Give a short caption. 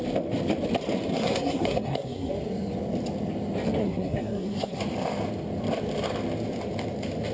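LiuGong excavator's diesel engine and hydraulics working under load, the pitch rising and falling as the arm and bucket move. Scattered cracks and crunches of pine brush and roots breaking as the bucket and thumb tear into the brush and pull a stump.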